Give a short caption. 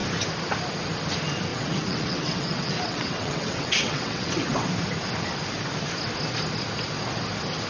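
Insects singing outdoors, a steady high-pitched drone.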